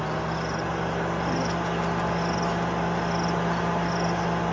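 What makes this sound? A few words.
vehicle engine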